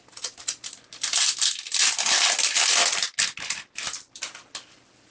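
Foil wrapper of a baseball card pack crinkling and tearing as it is opened by hand: a dense spell of crackling through the middle, with lighter scattered crinkles and clicks before and after.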